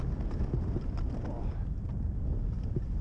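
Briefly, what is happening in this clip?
Wind buffeting the microphone at skiing speed, with the scraping hiss of skis carving down packed snow.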